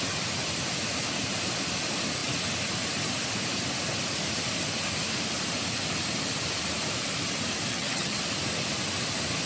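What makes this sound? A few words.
rushing water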